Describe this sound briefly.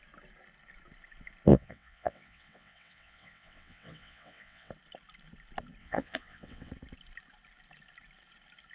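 Lake water gurgling and trickling, with scattered sharp clicks and knocks and a faint steady high hum underneath.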